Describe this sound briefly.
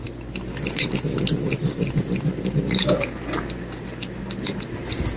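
A cat licking paste treat from a squeeze tube held in a hand: faint, quick, irregular wet lapping and tongue clicks.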